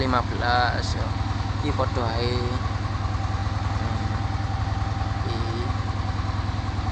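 An engine idling steadily with a fast, even low pulse, with a man's voice briefly over it near the start.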